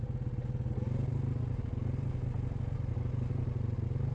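ATV engine running as the quad rides along a trail, with a fast even pulse that gets louder about a second in as it picks up throttle.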